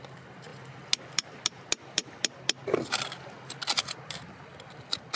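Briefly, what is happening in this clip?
Sharp taps and clinks of a small hand tool and stones against hard rock while digging a stone out of gritty soil.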